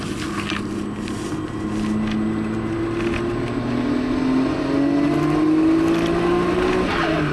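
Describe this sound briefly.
Car engine heard from inside the cabin at full throttle on a circuit lap.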